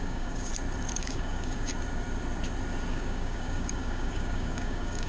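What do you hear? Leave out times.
Steady hum of room air conditioners running, with a few faint light clicks over it.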